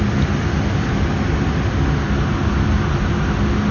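Steady background machine hum with a few low droning tones over a constant hiss.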